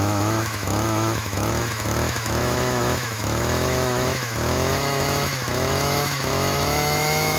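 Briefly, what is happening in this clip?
Ryobi 23cc two-stroke brush cutter engine with a chainsaw-type carburettor, running and being revved over and over. It revs up quickly from idle in many short blips.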